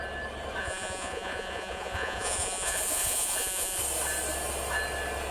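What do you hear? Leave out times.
American-built diesel locomotive being coupled to the train: a deep, steady engine rumble.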